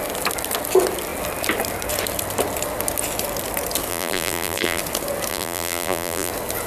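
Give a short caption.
Metal skewers turned over a charcoal grill, with scattered light clicks and crackles over a steady low hiss.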